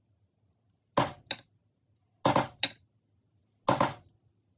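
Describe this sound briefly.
A maul striking a steel border stamp tool into leather.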